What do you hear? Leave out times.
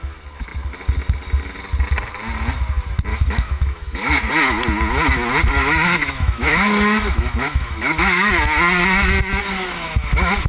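2011 Yamaha YZ125 two-stroke dirt bike engine revving while riding.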